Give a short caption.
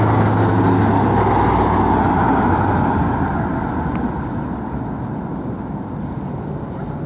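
German two-tone emergency-vehicle siren (Martinshorn) alternating between two pitches.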